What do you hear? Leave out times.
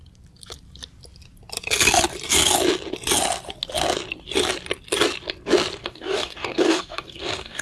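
Close-miked crunching bites and chewing of crispy, batter-coated Korean fried chicken, the crust crackling in rapid, dense crunches.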